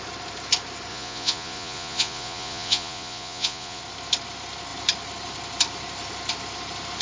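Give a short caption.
Massey Ferguson 260 tractor's three-cylinder diesel engine running steadily while it drives a tubewell pump through its PTO shaft and pulley.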